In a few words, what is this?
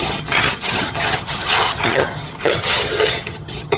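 bread knife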